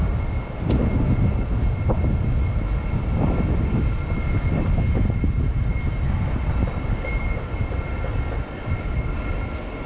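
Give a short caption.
A passing MTR train.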